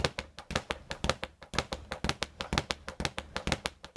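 Leather speed bag punched in the basic rhythm, rebounding against an overhead wooden platform: rapid, even knocking, about six knocks a second.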